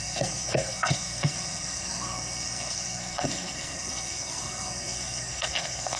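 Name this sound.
mortar and pestle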